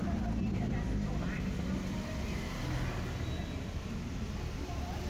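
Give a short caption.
Street traffic: motorcycles and cars driving past.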